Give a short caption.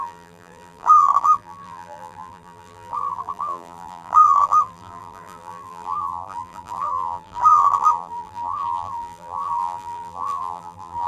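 Zebra dove (perkutut) singing.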